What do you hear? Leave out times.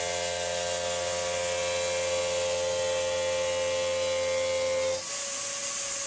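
CNC stone router's spindle and diamond profiling wheel grinding a countertop edge on a light pass, a steady whine with several tones and a low hum.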